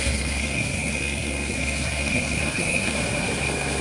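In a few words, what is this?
car engine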